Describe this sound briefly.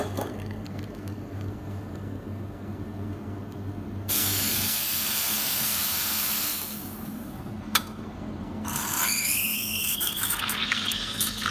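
Espresso machine pump humming steadily as a shot pours.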